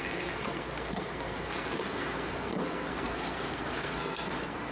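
Ramen shop kitchen sounds: a steady low hiss with about six light knocks and clicks of utensils and cookware spread across the few seconds, the sharpest just after a second in and near the three-second mark.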